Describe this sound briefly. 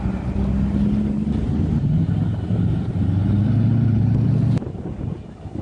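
Classic cars driving slowly past one after another, their engines running. One engine grows louder as it passes.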